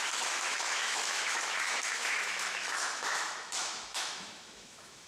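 A small seated audience applauding. The clapping thins out and ends with a couple of last single claps about four seconds in.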